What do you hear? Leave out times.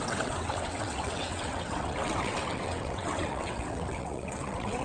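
Steady rush and trickle of lake water moving along a boat's hull, with faint voices now and then.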